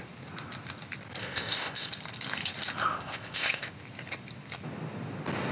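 Trading cards and a foil card-pack wrapper being handled: a run of small, sharp crinkles and crackles, then a brief rustling burst near the end as the pack is worked open.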